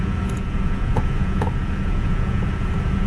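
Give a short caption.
Steady background hum and hiss with a faint constant whine, with a few faint clicks scattered through.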